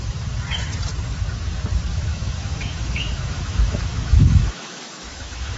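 Outdoor riverside ambience: a steady low rumble with a few short bird chirps. A dull thump comes about four seconds in, and the sound dips briefly after it.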